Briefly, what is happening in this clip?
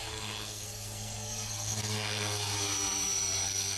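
Electric Align T-Rex 450L Dominator RC helicopter's rotors and brushless motor whining steadily, growing louder as it comes in close.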